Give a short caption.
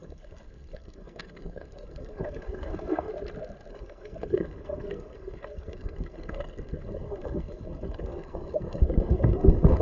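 Muffled underwater sound from a submerged camera: a steady dull hum with scattered faint clicks.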